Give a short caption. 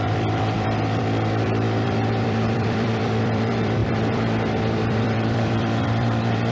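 2012 Yamaha Jupiter Z 115cc underbone motorcycle's single-cylinder four-stroke engine running under way at a steady cruise, heard from the rider's seat.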